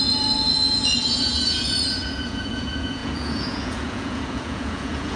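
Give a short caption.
London Underground S Stock train running into an underground platform: a steady rumble of wheels on track.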